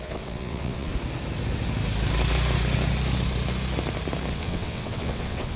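A motorcycle engine running, growing louder to a peak about halfway through and then easing off, over steady rain with scattered drips.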